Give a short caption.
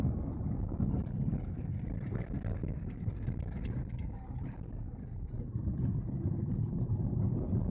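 Car driving along an unpaved dirt road, heard from inside the cabin: a steady low rumble of tyres and engine, with light clicks and rattles throughout.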